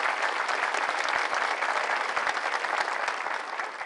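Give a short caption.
Crowd applauding.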